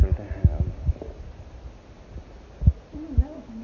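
Low, irregular thumps of a handheld phone's microphone being jostled while walking, thickest in the first second, with one more thump near three seconds. A faint voice is heard briefly early on and again near the end.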